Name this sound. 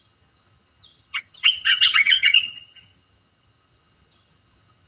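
bulbul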